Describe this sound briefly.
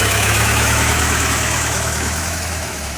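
A motor vehicle's engine running close by with a steady low rumble.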